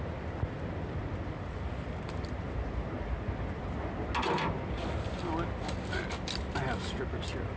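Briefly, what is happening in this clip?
Scattered small clicks and rustles of a power cable and an orange-handled wire stripper being handled, over a steady low background rumble.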